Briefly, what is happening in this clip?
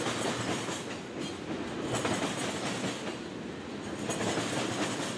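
Freight train tank cars rolling past close by: steel wheels rumbling and clattering on the rails.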